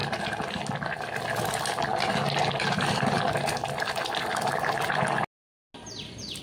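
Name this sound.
boiling dal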